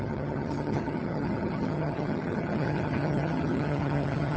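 Diesel engines of two heavy trucks approaching on a sandy dirt road: a low, steady engine hum that grows slowly louder as they come closer.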